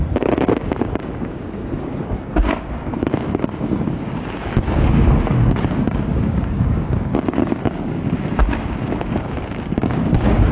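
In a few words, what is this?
fireworks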